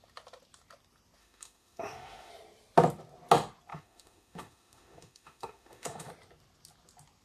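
Handling clicks and knocks from a Nikon F2A Photomic's metal body and controls as hands work it. The two loudest are sharp clicks about three seconds in, a little over half a second apart.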